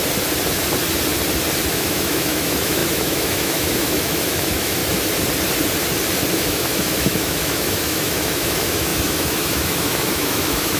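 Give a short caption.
Floodwater of a river in spate, rushing with a steady, loud roar.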